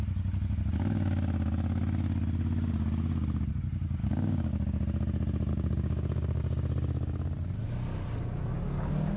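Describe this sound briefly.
Side-by-side UTV engine revving up and down, its pitch rising and falling repeatedly.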